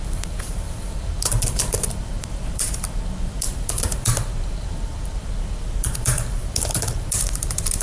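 Typing on a computer keyboard: irregular runs of keystrokes with short pauses between them, entering a terminal command.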